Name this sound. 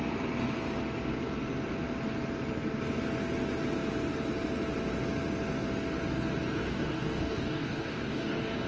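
bus engine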